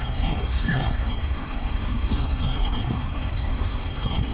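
High, ringing chime tones at several pitches, a new one struck about every second and left to ring, over a faint low rush of water from a small stream.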